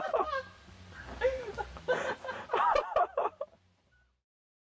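Excited voices shouting and laughing, with a sharp crack or two among them, cutting off to silence about three-quarters of the way through.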